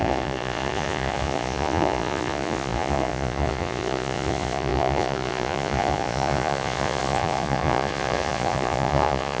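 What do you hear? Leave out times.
Electric commuter trains running through the station: a steady rumble of wheels on rail with some clatter over rail joints and a faint motor whine.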